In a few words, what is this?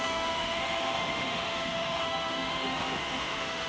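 robot vacuum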